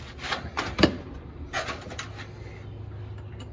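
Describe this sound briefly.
Metal handling sounds: light clinks, taps and scraping as a transfer punch is slid into a driveshaft yoke fitted on the cut transfer-case output shaft. There are scattered short clicks.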